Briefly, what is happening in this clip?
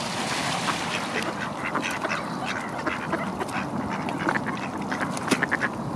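A flock of mallards quacking, with many overlapping calls.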